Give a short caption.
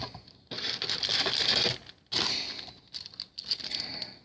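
Plastic packaging crinkling and rustling in irregular bursts as it is handled, with clicks and knocks from small plastic parts.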